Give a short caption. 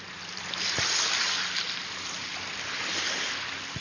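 Small waves washing onto a shallow sandy shore.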